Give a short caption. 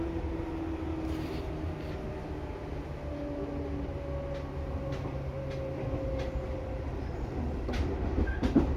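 Seibu 2000 series electric train running, heard from inside the car above the line breaker: the motor and gear whine slides slowly down in pitch as the train loses speed.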